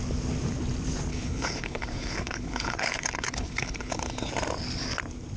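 Handling noise: a run of sharp clicks, knocks and light scrapes as a foam pool-noodle limb line, wrapped with cord and a swivel, is lifted from the water and handled, over a steady low rumble.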